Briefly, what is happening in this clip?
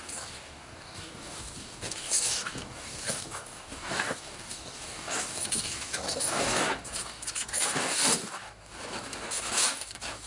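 A cardboard shipping box being opened and pulled away from a new engine: irregular scraping, rustling and knocking of cardboard and packing foam.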